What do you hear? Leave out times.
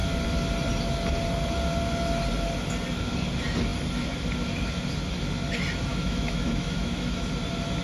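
Stuttgart Zacke rack railway car running downhill on its rack track, a steady low rumble with a constant whine on top and a few faint clicks.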